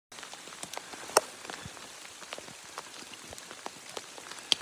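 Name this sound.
rain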